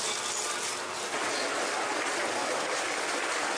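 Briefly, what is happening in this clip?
Market stall ambience.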